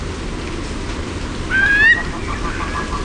Isle of Mull, UK - wind ... rain ... curlews ... soundscape ...
Wind ... rain ... curlews ... soundscape ... Dervaig lochan ... parabolic on tripod ... bird calls from ... greylag goose ... mallard ... snipe ... greenshank ... redshank ... grey heron ... tawny owl ...
11 September 2007, 05:40